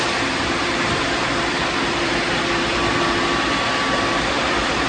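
Many robot vacuums running at once: a steady whirring hum of their motors and brushes, with a single knock near the end.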